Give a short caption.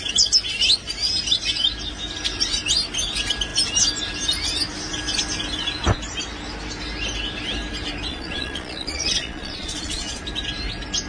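Caged European goldfinches twittering and chirping continuously, many quick high notes and trills overlapping.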